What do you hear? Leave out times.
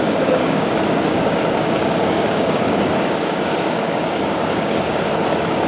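Heavy truck engine idling, heard in the cab, with a steady hum.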